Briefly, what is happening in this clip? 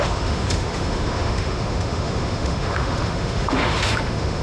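A spinning rod being cast and worked.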